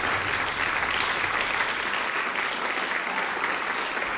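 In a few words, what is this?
applause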